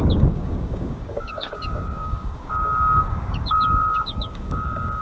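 Small birds giving short, high chirps again and again, while a vehicle's reversing alarm starts beeping steadily about one and a half seconds in, about once a second. A low rumble of outdoor background noise runs underneath.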